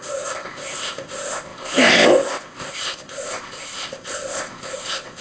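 Mini stepper's pedals working in a steady rhythm, a soft rub or squeak with each step, about two or three a second. About one and a half seconds in, one short, loud burst stands out over it.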